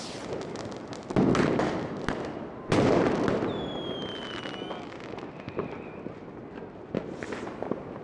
Berlin: Vermessungspunkt Maybachufer / Bürknerstraße - Klangvermessung Kreuzkölln ::: 01.01.2011 ::: 00:19